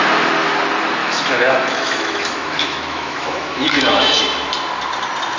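Speech: a man talking in short phrases with pauses between them.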